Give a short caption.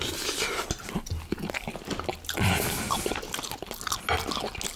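Close-miked open-mouth chewing and lip smacking on baked chicken, with bites into the meat and frequent sharp clicks throughout.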